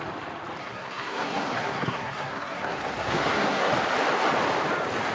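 Small sea waves washing and breaking over shore rocks, a steady rushing wash that swells louder about halfway through.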